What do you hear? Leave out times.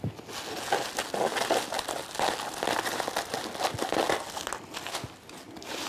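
Plastic bubble wrap crinkling and rustling as it is pulled and peeled off a padded case, with irregular crackles.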